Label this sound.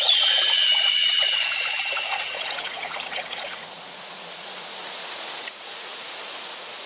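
pouring liquid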